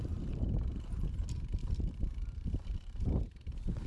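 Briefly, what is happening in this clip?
Mountain bike riding down a rocky trail: a steady low rumble with frequent knocks and rattles as the tyres hit stones.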